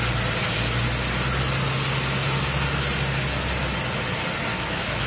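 A truck's engine idling steadily, a low even hum.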